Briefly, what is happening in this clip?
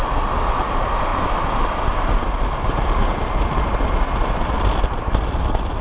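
Steady road and engine noise of a new-model Suzuki Jimny driving along, an even rumble with no distinct events.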